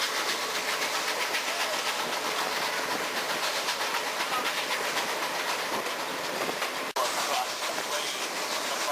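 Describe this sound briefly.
A steam-hauled passenger train running along the track, heard from one of its open cars: a steady rattle and clatter of wheels on rails.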